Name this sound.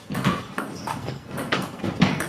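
table tennis ball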